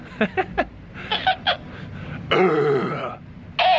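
A man laughing in short bursts, with a repeat-back talking toy playing the laughter back.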